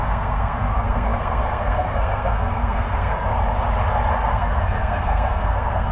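Steady, even drone of distant diesel-electric locomotives at the head of a slow-moving grain train, with a low rumble underneath.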